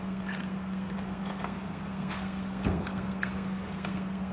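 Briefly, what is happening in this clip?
Light clicks and taps of cables being plugged into a small plastic TV box by hand.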